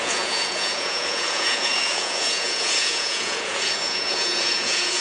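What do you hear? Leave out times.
Freight cars of a BNSF manifest train rolling through a sharp curve: a steady rumble of steel wheels on rail.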